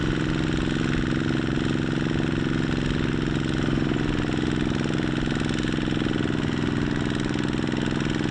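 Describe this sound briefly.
Kubota two-wheel walking tractor's single-cylinder diesel engine running steadily with a knocking chug as it drags a loaded trailer through deep mud.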